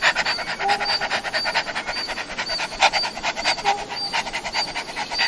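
A large dog panting, with quick, rhythmic breaths.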